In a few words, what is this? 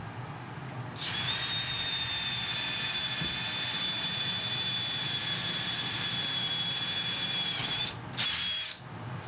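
drill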